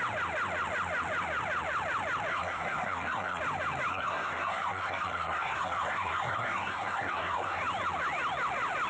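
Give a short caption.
Loud DJ track played over a large DJ sound system: a rapidly repeating rising siren-like sweep over a deep bass line that slides down in pitch again and again.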